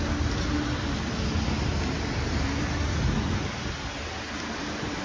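Steady street noise on a wet city street: a low traffic rumble under an even hiss of rain and wet pavement.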